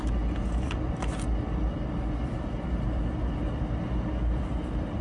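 A seasoning shaker shaken over raw chicken thighs, giving a few light rattles and clicks in the first second and a half, over a steady low rumble.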